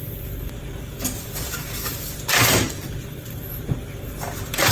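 Plastic toner cartridges of a Ricoh SP C250DN colour laser printer being pulled out of their slots, with a short scraping clatter about halfway through and another near the end.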